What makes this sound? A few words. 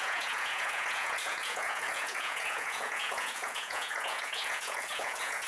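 applause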